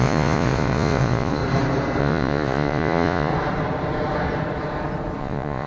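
Airbus A330 twin jet engines running at take-off power during the take-off roll: a loud steady rumble with a faint high whine, slowly fading.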